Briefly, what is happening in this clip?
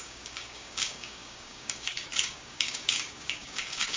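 A metal lock pick raking in and out of the keyway of a KW1 (Kwikset-style) pin-tumbler lock cylinder, with quick scratchy clicks of the pins coming in uneven bursts, while working the pins toward a false set.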